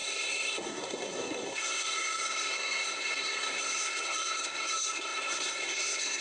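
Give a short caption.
Bandsaw running with a steady high whine, its blade cutting thin sheet stock.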